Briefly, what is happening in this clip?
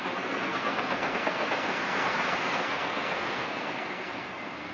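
Autorack freight cars rolling past on steel rails.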